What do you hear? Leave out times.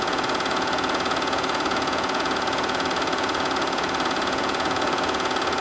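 Super 8 film projector running, a steady mechanical whir with a constant hum.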